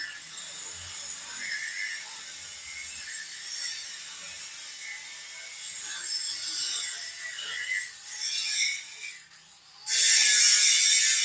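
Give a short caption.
Metalworking noise: irregular scraping and rasping of metal against metal.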